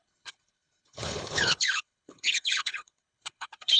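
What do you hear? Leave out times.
A flock of budgerigars chirping and chattering in short, irregular bursts with quiet gaps between.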